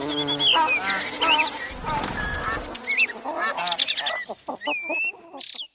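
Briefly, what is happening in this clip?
A run of animal-like calls.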